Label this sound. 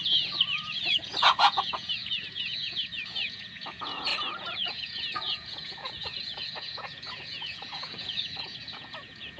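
chicken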